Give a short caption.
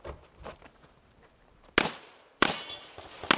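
Handgun firing about a dozen shots.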